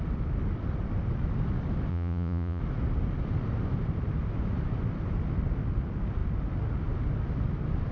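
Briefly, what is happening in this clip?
Wind rushing over the onboard camera of a flying radio-controlled plane.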